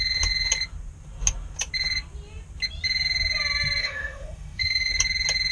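Non-contact AC voltage detector pen beeping with a steady high tone as it is held to the ceiling light socket. The tone comes in stretches of about a second, breaking off and starting again several times, as the pen senses live voltage at the fixture.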